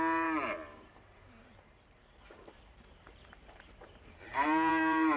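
Cattle mooing: two long calls about four seconds apart, each rising and then falling in pitch.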